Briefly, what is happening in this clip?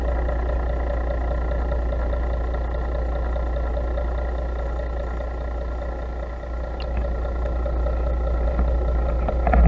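Water splashing and sloshing against a camera as it is dipped into the sea beside a boat's hull, in irregular bursts.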